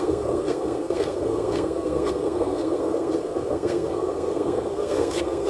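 A fork scraping and clicking against food in a takeout container, a scatter of light scrapes with two louder ones near the end, over a steady background hiss inside a car.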